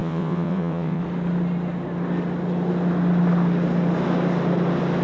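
Tow boat's engine running at a steady pitch under a broad hiss of water spray and wind on the microphone, the hiss growing a little louder about three and a half seconds in.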